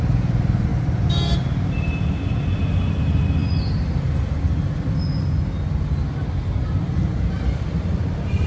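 Street traffic: motorcycle and car engines running past on the road, with short horn toots, the sharpest about a second in.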